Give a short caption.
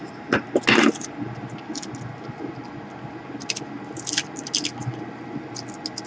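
Scattered small clicks, taps and scratches of hands handling a roll of thermal tape and small tools on a workbench.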